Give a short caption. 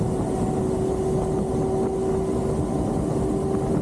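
Benelli 502C's parallel-twin engine running at a steady cruising speed on the move, its note holding nearly even, with wind rush over the microphone.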